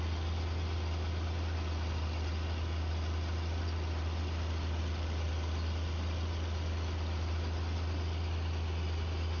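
Caterpillar D6 crawler tractor's diesel engine running steadily while pulling a plow, a loud, even, low drone heard from on board the machine. The sound breaks off for an instant just after the start.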